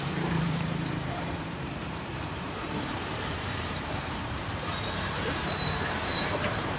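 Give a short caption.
Street traffic.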